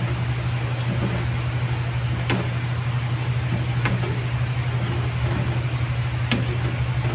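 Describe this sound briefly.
A metal ladle stirring curry in a wok.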